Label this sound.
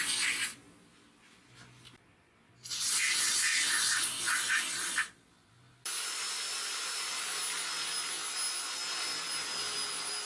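buffing wheel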